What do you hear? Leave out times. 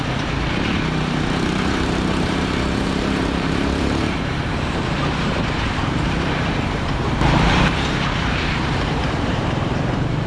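Small motorcycle engine of a sidecar tricycle running under way, its hum shifting in pitch now and then over road and wind noise.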